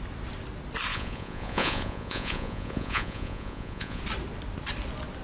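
A spoon tossing a wet instant-noodle salad in a stainless steel bowl: a string of short, irregular clinks of the utensil against the metal bowl and soft squishes of the dressed ingredients.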